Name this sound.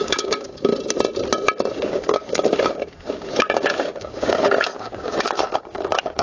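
water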